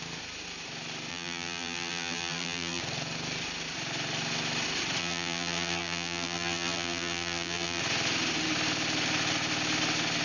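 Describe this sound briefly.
Air-cooled Lombardini diesel engine on a converted Ransomes lawn mower, running steadily.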